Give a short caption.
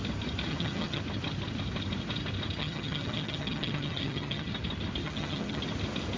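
Tractor engine running steadily, with a rapid, even ticking clatter over a low rumble.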